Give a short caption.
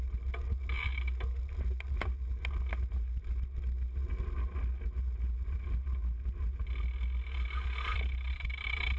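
Cyclocross bike ridden hard, heard from a handlebar-mounted camera. There is a constant loud low rumble of wind buffeting and frame vibration, with tyres crunching over leaves and gravel in several louder patches and a few sharp knocks from bumps.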